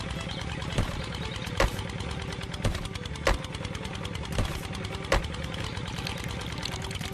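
A small motor running steadily with a low rumble, with a sharp knock about once a second, seven in all.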